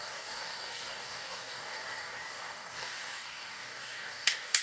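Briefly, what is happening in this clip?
Small handheld butane torch hissing steadily while it is played over wet acrylic pour paint to bring up cells.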